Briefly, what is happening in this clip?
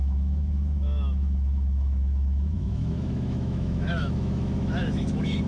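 Cammed 5.3 L V8 (BTR Stage 4 truck cam, headers) of an LS-swapped pickup running under way, heard from inside the cab, its pitch changing several times as it drives and shifts through the 4L80E's gears.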